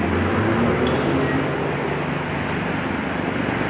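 Steady low hum of idling vehicle engines, heaviest in the first second, over street traffic noise.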